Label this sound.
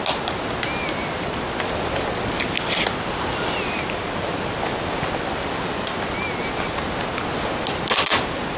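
paper rustling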